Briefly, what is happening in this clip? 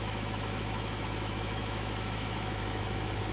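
Diesel engines of a JCB 3DX backhoe loader and a Mahindra tractor running steadily at close range.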